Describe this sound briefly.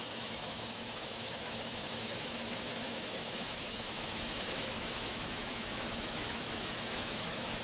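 John Deere corn sheller running steadily, driven by a tractor, shelling ears of corn. It gives a steady hum under an even, unbroken hiss.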